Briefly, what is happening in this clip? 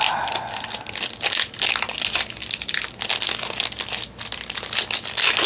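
Shiny foil trading-card pack wrappers being torn open and crinkled by hand.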